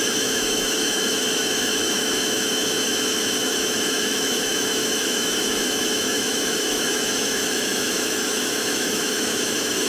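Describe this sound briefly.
NOVETE VT-DH003 cordless handheld vacuum cleaner running steadily: an even rush of air with a steady high motor whine on top, holding at one level throughout.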